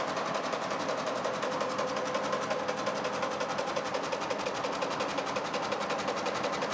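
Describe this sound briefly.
Two-head commercial embroidery machine stitching at speed: a steady, rapid rhythmic needle clatter that runs without a break.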